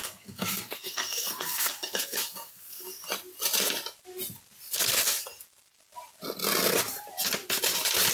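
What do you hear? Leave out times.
Gift-wrapping paper and packing tape being slit with a small craft cutter, the paper rustling and tearing in irregular bursts.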